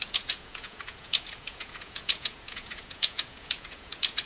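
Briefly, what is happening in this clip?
Computer keyboard keys tapped in quick, irregular runs of faint clicks: cursor keys pressed to step between timeline markers, and a clip pasted at each one.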